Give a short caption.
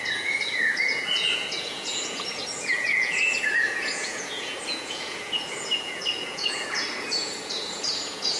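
Songbirds singing in the riverside trees, several overlapping songs of quick chirps, short glides and rapid trills, over a steady background hiss.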